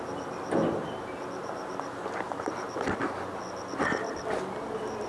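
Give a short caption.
Insects chirping in short repeating trains of rapid high pulses. Over it, clothing and gear rustle and click as a player shifts behind cover.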